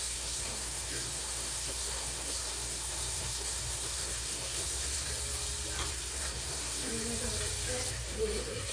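Water running steadily from a tap into a sink, a constant splashing hiss.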